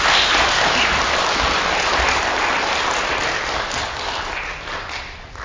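Audience applauding, a dense patter of many hands clapping that gradually dies away over the last couple of seconds.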